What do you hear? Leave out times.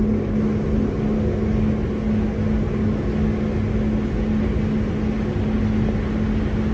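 Motorised blackout roller blind humming steadily with one constant low tone as it raises the shade.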